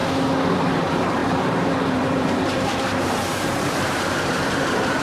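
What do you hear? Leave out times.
Premier heavy-duty lathe running and machining a large workpiece: a loud, steady mix of machining noise and machine hum.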